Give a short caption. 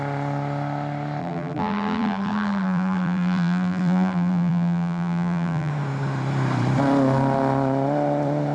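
Small front-engined rally cars driven flat out past the camera one after another, each engine climbing in pitch under full throttle and dropping at every upshift or lift.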